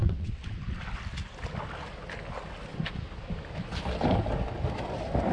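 Wind rumbling on the microphone over water, with scattered small splashes and drips around a small paddled boat on a river.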